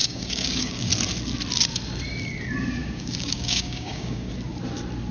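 Bible pages being leafed through and turned: a run of quick papery rustles and crinkles for the first four seconds or so, then quieter.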